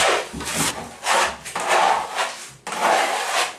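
A wide drywall knife scraping over wet joint compound on a plasterboard ceiling, smoothing it over the crack tape. About five scraping strokes; the last, near the end, is the longest.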